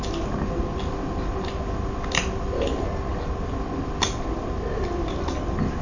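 Eating by hand: fingers mixing egg fried rice with curry give soft wet squishes and small sticky clicks, mixed with chewing. Two sharper clicks stand out, about two and four seconds in.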